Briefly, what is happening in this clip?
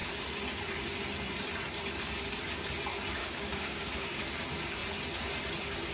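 Bathroom sink tap running steadily as a face is washed and rinsed.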